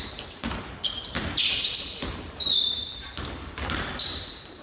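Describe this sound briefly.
Basketball being dribbled and bouncing on a hardwood gym floor, irregular thuds echoing in a large hall, mixed with short high sneaker squeaks as players cut and stop.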